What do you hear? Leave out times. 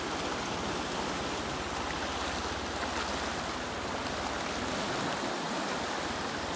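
Fast canal water rushing steadily as it pours out of the tunnel and churns through the concrete channel.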